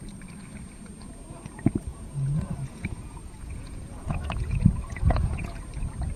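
Muffled underwater sound of a snorkeler swimming: low rumbling water noise with a few dull knocks and sloshes from the swimming strokes, busiest in the second half.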